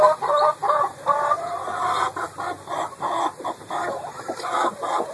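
Chickens clucking, a steady run of short repeated clucks with a longer call at the start.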